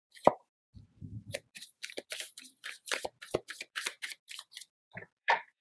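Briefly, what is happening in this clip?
Tarot cards being shuffled by hand: faint, quick runs of soft card clicks in several bursts with short pauses between them.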